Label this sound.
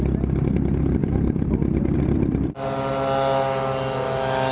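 model airplane engine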